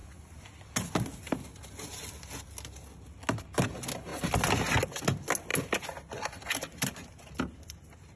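Hard plastic knocks, clicks and scrapes as a battery pack is pushed down into a ride-on car's plastic battery compartment and its wire connectors are handled. The knocking is busiest about halfway through, then thins out to small clicks.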